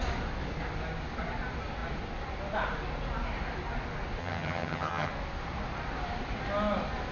Taipei Chang Gung Memorial Hospital, Taipei City - walking into the hospital
Songshan District, 台北長庚醫院, 29 October 2012